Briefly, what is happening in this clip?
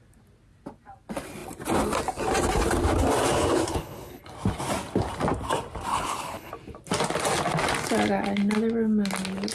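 Cardboard box and packaging being opened and handled: flaps pulled open, packing tape tearing, crinkling wrappers, and repeated sharp knocks and clicks of cardboard.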